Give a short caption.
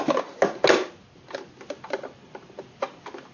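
Irregular clicks, knocks and light rustles of hands handling a plastic-bodied domestic sewing machine while threading it; the motor is not running.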